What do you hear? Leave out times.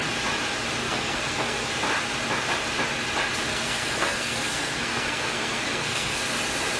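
Workshop machinery running.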